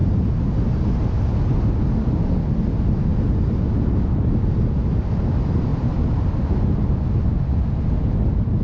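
Steady wind and road noise from a moving car, with wind buffeting the microphone: a dense, even low rumble with no breaks.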